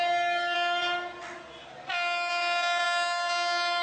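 WAP-7 electric locomotive's horn sounded in two long, steady blasts: the first about a second and a half long, then after a short gap a second, longer blast starting about two seconds in.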